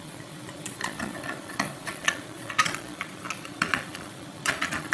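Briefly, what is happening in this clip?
Small metal bolts and a screwdriver clicking and tapping as an Arduino Uno board is bolted down onto standoffs on a robot car chassis.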